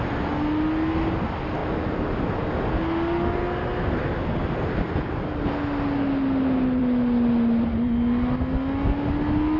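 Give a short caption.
Yamaha R1 sport bike's inline-four engine running under way. Its pitch rises and falls with throttle and gear changes.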